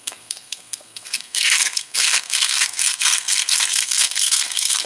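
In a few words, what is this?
fish scaling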